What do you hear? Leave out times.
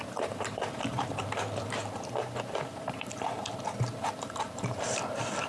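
Close-miked eating: crisp crunching bites and chewing of papad and a raw green chilli, with wet mouth sounds.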